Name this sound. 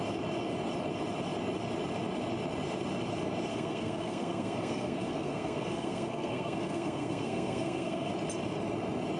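hammer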